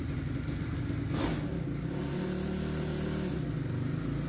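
Race-tuned 70 mm single-cylinder motorcycle engine running loud and revving on a roller dynamometer, its pitch shifting as the throttle is worked. A short sharp blast of noise comes about one and a half seconds in.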